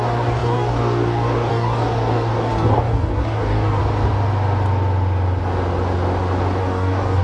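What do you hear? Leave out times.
Cabin drone of a Honda Civic Type R's B16B four-cylinder engine under way, with tyre and road noise from the wet road.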